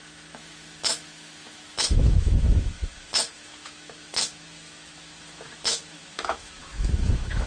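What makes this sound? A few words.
nail gun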